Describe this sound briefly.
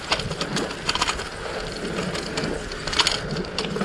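A bicycle being ridden: irregular clicking and rattling from the bike over a steady low rumble of tyres and wind.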